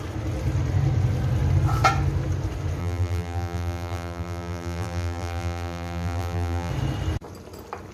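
Thick curry gravy boiling in a kadhai over a gas burner and stirred with a ladle, making a steady low rumble. About two seconds in, the ladle knocks once against the pan with a short ring. The sound cuts off abruptly near the end.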